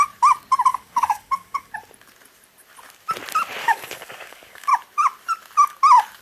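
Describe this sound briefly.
Puppies play-fighting and yipping, in quick runs of short, high-pitched yelps and squeals.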